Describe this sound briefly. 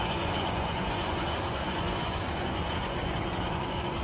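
HO scale model train running on a club layout.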